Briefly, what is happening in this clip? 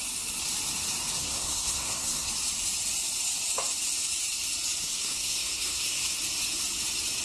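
Two battery-powered TOMY Plarail toy steam trains running on plastic track, their small motors whirring while the built-in clickers tick rapidly and steadily as they move.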